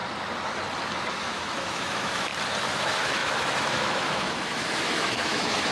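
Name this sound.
ambulance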